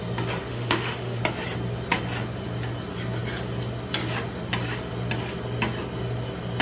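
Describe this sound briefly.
Steel spatula scraping and tapping on a steel rolled-ice-cream pan, clearing off leftover frozen ice cream, with many sharp clicks and scrapes over a steady low hum.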